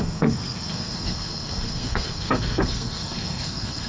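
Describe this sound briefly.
Insects chirring steadily in a high, pulsing drone.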